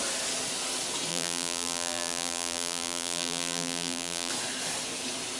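Kitchen faucet running steadily, water going into the emptied spaghetti-sauce jar to rinse out the last of the sauce.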